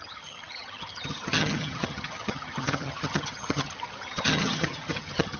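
Several basketballs bouncing on an outdoor court, a rapid, irregular patter of thuds, with two louder thuds about a second in and near four and a half seconds in.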